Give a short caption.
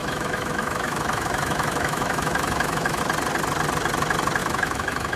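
Mitsubishi Fuso Super Great truck's 6M70 inline-six diesel engine idling steadily, growing gradually louder.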